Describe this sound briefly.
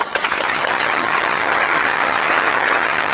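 Applause.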